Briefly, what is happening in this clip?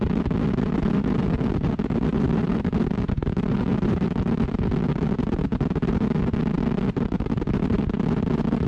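Fireworks finale at close range: ground racks firing a continuous barrage of explosions, the bangs so dense that they merge into one unbroken, loud noise with no pauses.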